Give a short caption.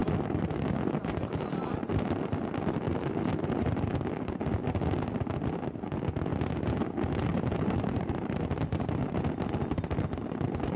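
Fireworks barrage: many shells bursting in close, overlapping succession, a continuous rumble of bangs and crackling with no pause.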